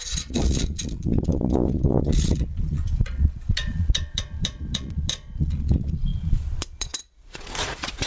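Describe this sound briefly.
Hand ratchet wrench clicking in quick runs as a bolt is worked on the front brake assembly.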